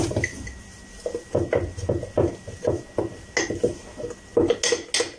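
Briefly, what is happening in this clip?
A spoon stirring thick rye flour-and-water sourdough starter in a glass jar, scraping dry flour up from the bottom, with irregular clinks and scrapes against the glass.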